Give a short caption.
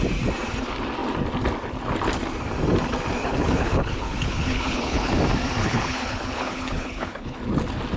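Mountain bike riding over dirt singletrack: wind buffeting the GoPro's microphone over the rumble of tyres on dirt, with a constant run of small knocks and rattles from the bike on rough ground.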